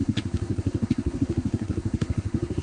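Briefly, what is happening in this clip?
Apollo RFZ 125cc pit bike's single-cylinder four-stroke engine running at low revs.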